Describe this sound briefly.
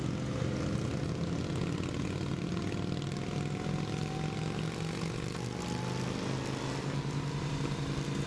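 Motorcycle engine running at road speed under wind and road noise. Its note rises slowly a few times as the bike accelerates along the curves.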